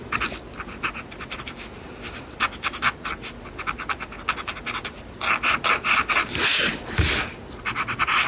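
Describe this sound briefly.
Paper tortillon (blending stump) rubbed over graphite shading on a paper tile to soften it.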